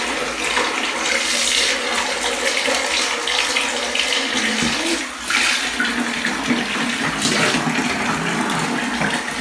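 Water running from a hand-held shower into a bathtub, a steady rush that dips briefly about halfway through.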